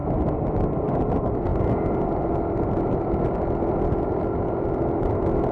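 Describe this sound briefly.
Wind rushing over the camera on a moving motorcycle, with the bike's engine running steadily underneath.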